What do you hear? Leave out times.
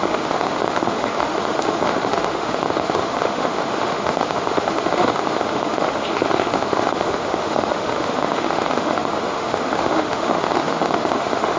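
Steady rain falling on a river's surface: a dense, even hiss of countless small drop impacts.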